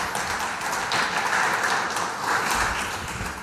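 Audience applauding, a steady patter of hand claps.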